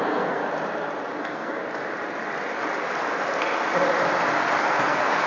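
A large audience applauding, a dense steady clapping that swells a little about four seconds in.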